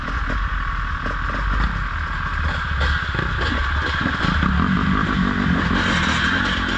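Dirt bike engines running at low trail speed, with the rattle and clatter of the bikes over rough ground.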